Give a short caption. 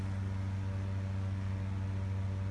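Airboat's engine and propeller running steadily while the boat is under way: a loud, low drone that holds one pitch.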